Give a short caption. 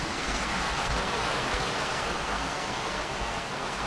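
Steady heavy rain from a storm, heard from under a metal-roofed porch.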